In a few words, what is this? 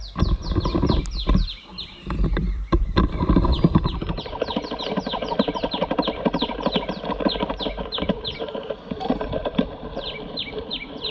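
bird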